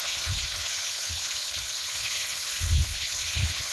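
Marinated chicken pieces sizzling as they shallow-fry in hot oil in a wok, a steady hiss with a few soft low thumps as more pieces are laid into the pan.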